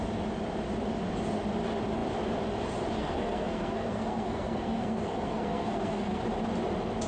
Civic Center / Little Tokyo, Los Angeles, Kalifornien, USA - LA - underground train ride
LA - underground train ride, red line, arriving at union station, few passengers, announcements;